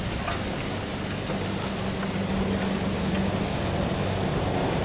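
Vehicle engine running steadily under a rush of road and wind noise while driving, a little louder from about halfway; it cuts off suddenly at the end.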